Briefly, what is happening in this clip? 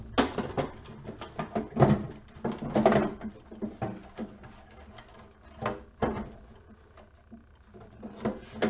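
Irregular clicks, clanks and knocks of the sheet-metal housing and parts of an emergency lighting unit being handled and pulled apart.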